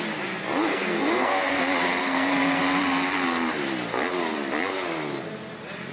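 Motocross dirt bike engine at high revs, the pitch dropping and climbing sharply about a second in and again a little past the middle as the bike goes over jumps, holding steady in between.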